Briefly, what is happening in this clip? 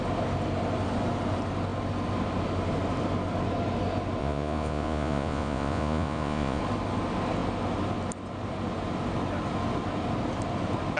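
Light single-engine airplane's piston engine and propeller running steadily in flight, first as a loud, even low drone.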